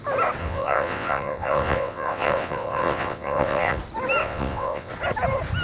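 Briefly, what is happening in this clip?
A pack of beagles baying in quick, overlapping calls without a break as they run a scent trail through the brush.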